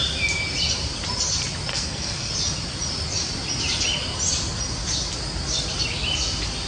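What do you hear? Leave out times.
Birds chirping and calling in short warbled phrases.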